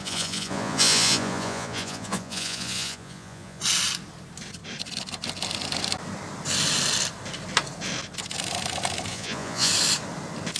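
Aerosol contact cleaner sprayed through an extension straw into slide potentiometers in four short hisses, with faint rubbing between them as the sliders are worked.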